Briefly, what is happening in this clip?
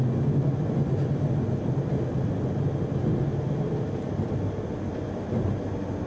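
Running noise heard from inside an E3-series Akita Shinkansen Komachi car: a steady rumble of the train rolling along the line.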